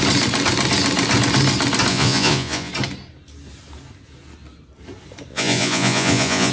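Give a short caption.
Sewing machine stitching fast, its needle strokes a rapid, even chatter over a low motor hum.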